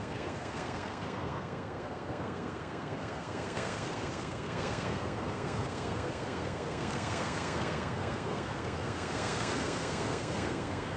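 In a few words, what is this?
waves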